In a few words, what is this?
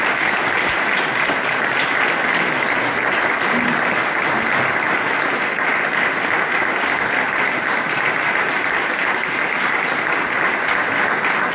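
applause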